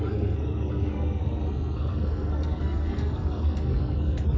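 Steady low rumble of construction-site noise, with faint, evenly spaced light ticks about every half second through the second half.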